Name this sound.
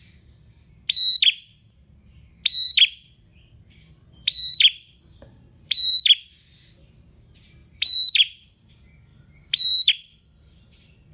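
songbird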